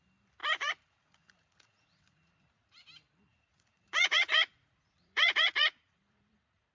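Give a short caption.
Green parakeets calling.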